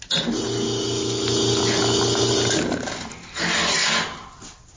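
Nuova Simonelli Aurelia Wave espresso machine rinsing its group head: the pump runs and water sprays through the group for about two and a half seconds, a steady hiss over a pulsing hum. It starts and stops with a click.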